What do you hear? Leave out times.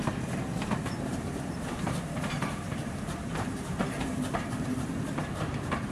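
Passenger train carriages rolling past, a steady rumble with repeated clickety-clack of the wheels over rail joints.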